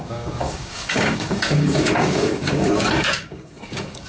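Metal suspension parts clanking and scraping as a bracket is worked into its bolt holes by hand, a string of separate knocks with a short quiet spell near the end.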